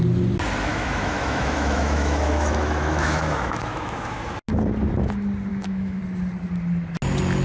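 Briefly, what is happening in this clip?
Supercar engines accelerating hard one after another, the pitch sweeping up through the revs several times, with lower steady engine and traffic noise between the pulls.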